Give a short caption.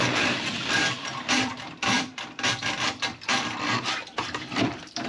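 Water splashing and pouring under a kitchen sink, mixed with irregular knocks and scrapes of the metal drain pipe being handled.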